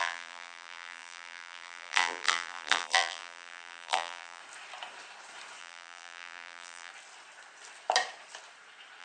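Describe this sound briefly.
Food sizzling steadily in a frying pan while it is stir-fried.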